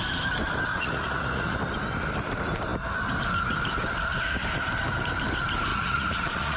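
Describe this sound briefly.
OTL Storm electric go-kart lapping an indoor concrete track, heard from the driver's seat: the electric motor's whine rises and falls with speed through the corners over a steady rumble.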